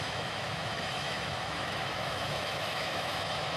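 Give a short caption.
Gleaner S77 corn combine harvesting and unloading on the go into a grain cart pulled by a Challenger tractor running alongside: steady engine and threshing noise with a steady whine. It grows louder as the machines come closer.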